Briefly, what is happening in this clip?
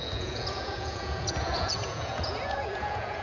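Basketball bouncing on a hardwood gym floor during play, repeated knocks that echo in the large hall, over indistinct voices of players and spectators.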